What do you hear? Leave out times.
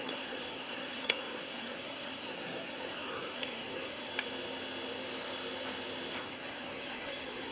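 Sparse light clicks and taps from the phone's motherboard and small parts being handled, over a steady faint hum.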